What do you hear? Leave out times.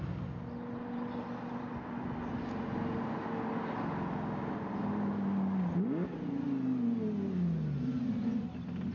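Mercedes-AMG twin-turbo V8s rumbling and accelerating away.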